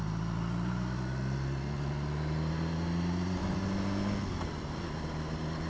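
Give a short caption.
Motorcycle engine running under way.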